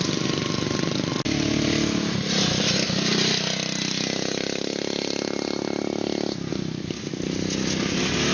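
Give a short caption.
Several racing riding lawn mowers running hard together, their small engines rising and falling in pitch as they speed up, pass and slow for the turns.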